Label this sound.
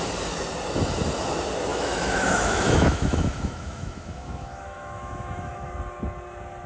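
passenger train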